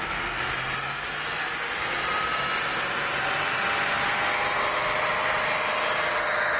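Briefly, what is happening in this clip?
Land Rover Range Rover (L405) engine idling with the bonnet open: a steady hum with several steady tones held throughout. This is an engine with an overheating problem.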